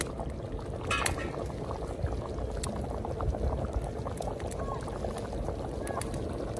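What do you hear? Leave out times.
Rice boiling hard in jaggery water in a large metal pot over a wood fire.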